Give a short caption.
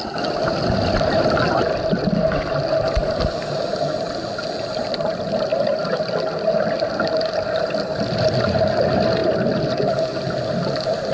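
Underwater sound of a scuba diver breathing out through a regulator.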